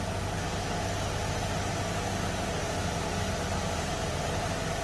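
Kubota DC70H combine harvester's diesel engine running steadily at a low, even pitch as the tracked machine drives away.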